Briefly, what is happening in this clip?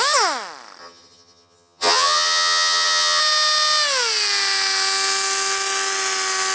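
Handheld pneumatic disc sander spinning free with a high whine.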